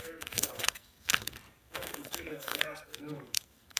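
Plastic packaging crinkling and crackling in the hands, a small zip-lock bag and wipe sachets being picked up and handled, in a run of short sharp crackles, with some speech in the background.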